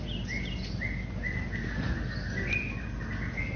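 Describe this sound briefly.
A small bird chirping.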